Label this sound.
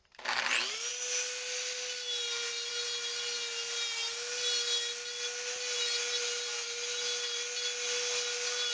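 rotary tool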